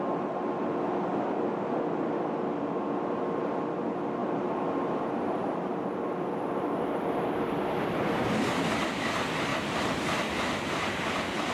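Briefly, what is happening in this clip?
N700A Shinkansen passing through the station at speed. A steady rumble with a few held tones as it approaches.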